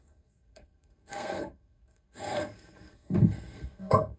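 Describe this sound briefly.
A steel square shifted on a rough-sawn spruce board, and a line scraped across the wood along its edge to mark the cut to length: a few short scratchy strokes with quiet gaps between.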